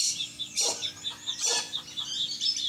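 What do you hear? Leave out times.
Free-range chickens clucking quietly while they feed, with scattered short calls and clicks.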